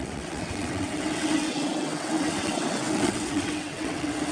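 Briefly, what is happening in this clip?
A four-unit lashup of diesel-electric freight locomotives (GE ES44AC leading.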